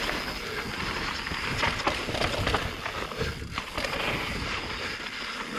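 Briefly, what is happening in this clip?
Mountain bike descending a rough dirt and rock trail at speed: tyres rumbling over the ground with constant clattering knocks from the bike's chain and frame, and wind buffeting the microphone.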